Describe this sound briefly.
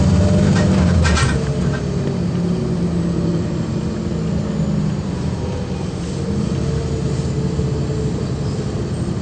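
Heard from inside a 1999 NovaBus RTS transit bus.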